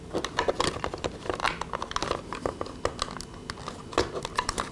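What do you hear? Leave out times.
Irregular small clicks and scratches of a business card being worked into the seams between a Hornby HST power car's plastic body shell and chassis, prising out the clips that hold the shell on.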